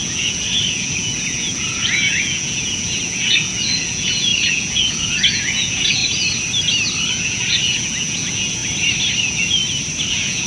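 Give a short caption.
Dawn-chorus-like mix of many small birds chirping and whistling continuously, the calls overlapping with many short downward-sliding notes, over a constant high-pitched drone.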